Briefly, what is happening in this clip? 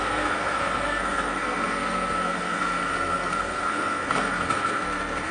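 Vespa PX 150's single-cylinder two-stroke engine running steadily while the scooter is ridden, its engine note holding an even pitch.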